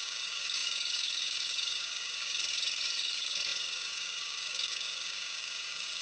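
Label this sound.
engine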